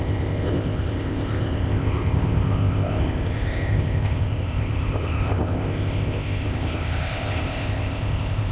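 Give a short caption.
Small motorcycle engine running while riding through city streets, with wind on the microphone.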